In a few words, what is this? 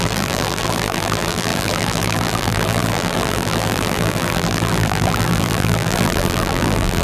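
flowing water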